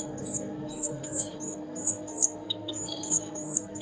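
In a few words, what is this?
bird chick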